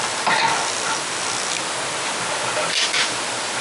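A few light clicks and taps from handling small metal parts in a wooden block: a pair about half a second in and another pair about three seconds in, with faint room noise between.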